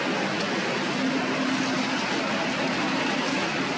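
Steady, even hiss of outdoor background noise with a faint low hum underneath, holding at one level with no distinct sound events.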